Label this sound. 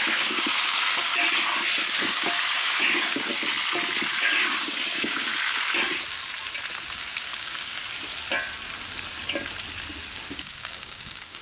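frying food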